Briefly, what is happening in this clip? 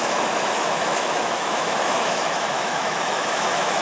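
Heavy rain pouring down in a thunderstorm, a steady, even hiss.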